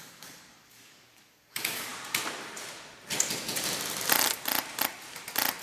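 Airsoft guns firing: after a near-quiet start, irregular sharp snaps and knocks set in about one and a half seconds in and keep coming.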